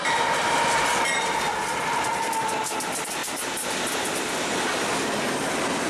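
Freight train of CSX diesel locomotives and cars passing close by, its wheels clattering over the rail joints in a steady rush of rolling noise. A single steady tone rings over the clatter for the first few seconds and then fades.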